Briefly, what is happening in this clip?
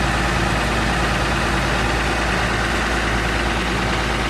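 Komatsu PC120 excavator's diesel engine idling steadily.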